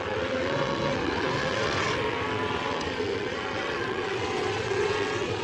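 A pack of small open-wheel dirt-track race cars running flat out around the oval. Several engines overlap, and their pitches rise and fall as the cars come off and into the turns.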